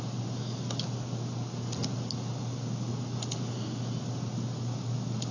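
A handful of short, sharp computer mouse clicks at irregular intervals, some doubled, over a steady low hum.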